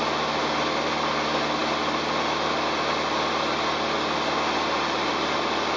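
Jodel DR1050 light aircraft in flight, heard from inside the cockpit: the single piston engine and propeller run with a steady, unchanging drone.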